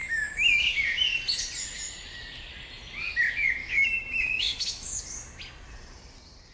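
Birdsong: many quick high chirps and short trills, fading out over the last couple of seconds.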